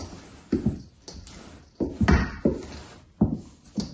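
Wooden spoon beating thick cake batter in a stainless steel mixing bowl: a series of knocks and scrapes, roughly one every half second to a second, at an uneven pace.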